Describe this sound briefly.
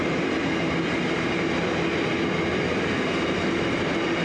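A long freight train of louvred boxcars and container flat wagons rolling past at speed: a steady, even rumble of steel wheels on rail, with some thin, steady whining tones above it.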